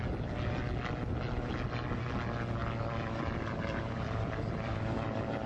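Gyroplane's engine and pusher propeller droning steadily as it flies by, with a constant low hum under a few steady higher tones.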